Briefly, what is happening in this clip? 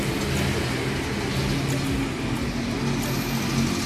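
A machine running nearby: a steady low drone that keeps an even pitch throughout.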